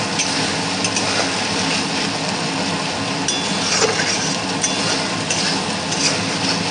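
Spice paste frying in oil in a steel wok, sizzling steadily while a metal spatula stirs and scrapes it, with scattered light clinks of metal on metal. The masala is being fried down before the meat is added.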